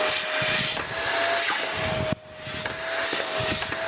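Hoover Eco G (Telios) bagged cylinder vacuum cleaner's 1100-watt motor running with a steady whine over the rush of air while the hose end is blocked by hand. The motor tone wavers slightly as the suction relief valve lets air in under the blockage. About halfway through, the air rush drops out suddenly and builds back up over about half a second.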